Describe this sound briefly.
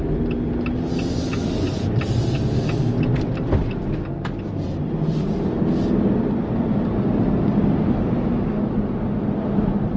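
A 2023 Jeep Wrangler Rubicon's 2.0-litre petrol engine running on the move with road noise.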